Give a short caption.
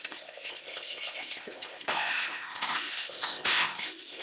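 Stainless-steel plates, bowls and tumblers clinking and clanging as they are washed and stacked by hand.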